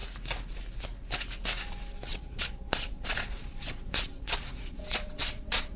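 A deck of tarot cards being shuffled by hand: a rapid, uneven run of crisp card flicks and riffles, several a second.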